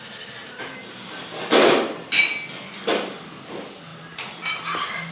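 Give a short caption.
Scattered metallic clanks and clinks of gym equipment.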